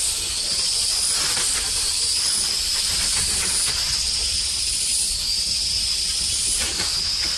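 A steady, high-pitched insect chorus that swells and fades slightly, with a few faint clicks scattered through it.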